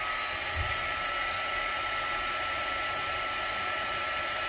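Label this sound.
heat gun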